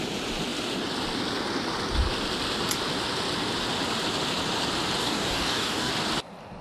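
Steady rush of flowing water, with two low thumps early on, cutting off abruptly about six and a half seconds in to a much quieter background.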